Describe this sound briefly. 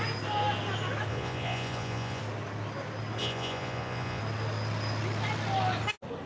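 City street traffic noise under a steady low hum, with voices in the background.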